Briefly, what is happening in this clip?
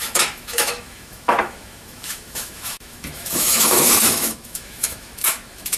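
Small steel saw-set gauge (a spider) being slid tooth by tooth along the steel blade of a one-man crosscut saw to check the set of each tooth: a run of small metallic clicks and scrapes, with a few longer scraping rubs.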